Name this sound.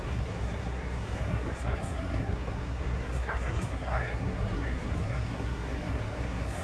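semi truck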